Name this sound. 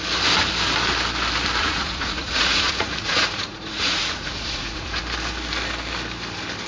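plastic bag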